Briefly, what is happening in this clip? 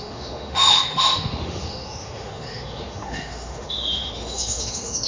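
Small birds singing and calling in an orchard, short chirps and warbles scattered throughout.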